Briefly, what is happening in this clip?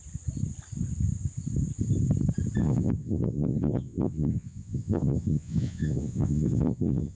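Wind buffeting the microphone in loud, gusty, irregular rumbles, over a faint steady high-pitched drone.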